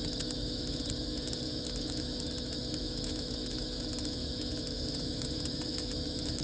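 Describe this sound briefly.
Dry leaves and twigs burning in an outdoor fireplace, crackling with frequent small pops, over a steady mechanical hum.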